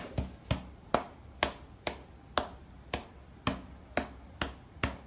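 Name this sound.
paw slap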